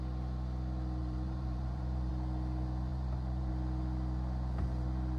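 Baumalight TRL620D mini skid steer's engine running steadily, with one sharp knock about four and a half seconds in.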